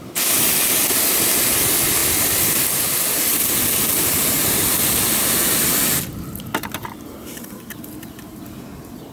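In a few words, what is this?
hose spray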